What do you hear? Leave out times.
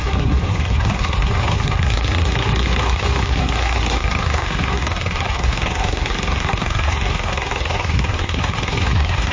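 Swaraj 744 FE tractor's three-cylinder diesel engine working hard under load, hauling a heavily loaded trolley through soft sand.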